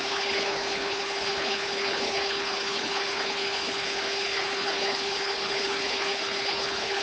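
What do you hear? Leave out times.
Numatic George wet-and-dry vacuum running steadily, its motor whine holding one constant pitch over the rush of the suction air, as its floor tool is worked over artificial grass.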